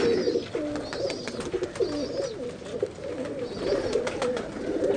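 Domestic pigeons cooing, several low wavering coos overlapping without a break, with a few fainter high chirps now and then.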